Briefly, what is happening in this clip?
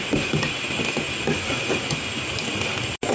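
A steel ladle stirring thin milk pudding in a steel pot, knocking and scraping lightly against its sides in irregular clinks, over a steady hiss.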